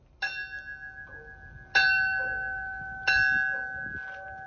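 Retired diesel locomotive's bell swung by hand, ringing four times about a second and a half apart. Each clang rings on into the next.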